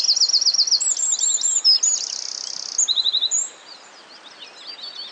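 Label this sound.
songbird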